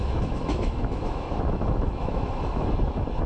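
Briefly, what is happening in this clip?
Passenger train running at speed, heard from a carriage window: a steady rumble of wheels on rails.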